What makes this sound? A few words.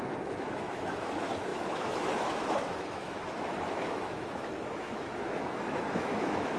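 sea waves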